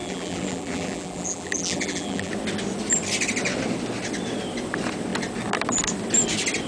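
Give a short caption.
Hummingbirds chipping: short, high, squeaky chips scattered throughout.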